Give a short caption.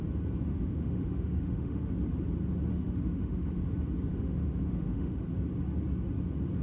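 Steady airliner cabin noise from a window seat over the wing of a Boeing 737-700 on approach: the drone of its CFM56-7B turbofan engines and the rush of air past the fuselage.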